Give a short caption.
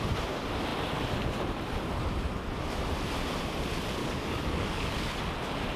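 Big ocean waves breaking and surging against the rocks of a jetty, with wind buffeting the microphone, a loud steady rush with a heavy low rumble.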